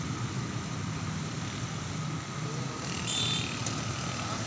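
Steady outdoor urban background noise of distant road traffic, with a brief high-pitched sound about three seconds in.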